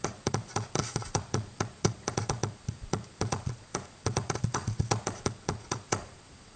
Soundscapes > Indoors
Fingers Hitting the Wood Table Top #003
The sound of fingers hitting the wood table top Recorded with Tascam Portacapture X6
fingers, hard, hitting, surface, table, wood